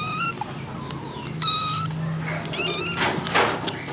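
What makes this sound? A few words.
cat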